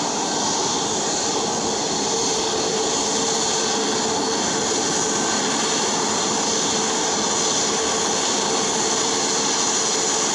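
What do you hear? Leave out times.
Boeing 737 MAX 8's twin CFM LEAP-1B turbofan engines running at taxi power: a loud, steady jet rush with a constant whine as the airliner taxis.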